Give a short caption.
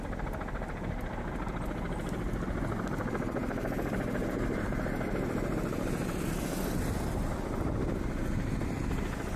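Firefighting helicopter flying overhead, its rotor and engine noise mixed with road traffic, swelling and fading several times.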